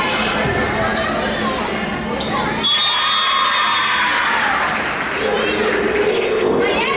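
Volleyball rally in a gymnasium, full of echo: ball hits and players' shouts, then a sharp knock and a referee's whistle about two and a half seconds in, followed by shouting and cheering voices.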